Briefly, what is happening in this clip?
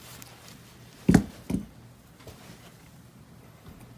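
Scattered clicks and knocks of metal Allen keys and regulator parts being handled and set down on a work mat.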